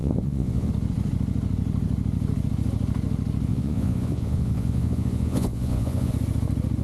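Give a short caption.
Motorcycle engine running steadily, its pitch shifting a little now and then.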